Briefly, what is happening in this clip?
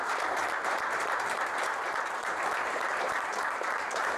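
A congregation applauding, many hands clapping steadily in a sustained ovation.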